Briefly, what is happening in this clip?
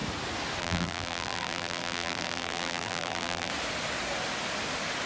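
Waterfall's falling water rushing in a steady, even wash of noise.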